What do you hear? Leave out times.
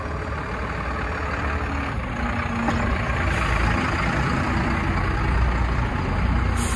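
Iveco Stralis garbage truck's diesel engine running as the truck pulls forward, rising and falling with the throttle.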